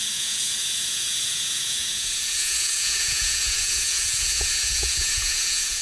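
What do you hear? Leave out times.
Compressed-air paint spray gun hissing as it sprays, over a steady background hiss.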